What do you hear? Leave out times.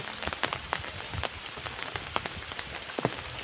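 Steady rain, with many irregular sharp ticks of drops landing close by.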